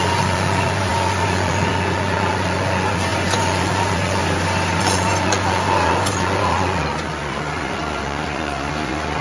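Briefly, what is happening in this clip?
Tractor engine running steadily under load, towing a disc harrow through the soil.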